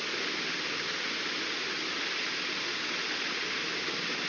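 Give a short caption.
Steady, even rushing hiss that does not change.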